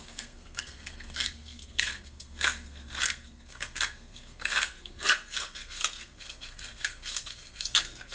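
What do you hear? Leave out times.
Turkey wing bone being hand-sanded with sandpaper.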